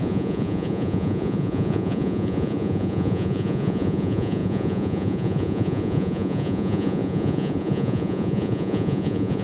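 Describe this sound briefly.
Steady, low-pitched cabin noise of an Embraer 190 climbing out, heard from a window seat: its underwing General Electric CF34 turbofans running at climb power with rushing air over the fuselage.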